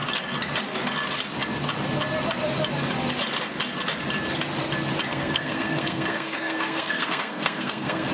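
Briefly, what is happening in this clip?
Bar-cutting machine shearing steel bar stock into short bolt blanks: a continuous mechanical clatter of rapid, irregular metal clanks and knocks.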